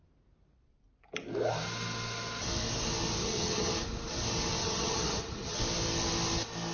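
Bench grinder with a wire brush wheel starting up about one and a half seconds in and running, with a rusty screw held against the spinning wire wheel to brush the rust off: a steady motor sound under a scratchy hiss, with a few brief dips.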